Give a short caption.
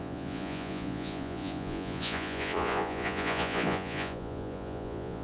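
Tableware being handled at a meal.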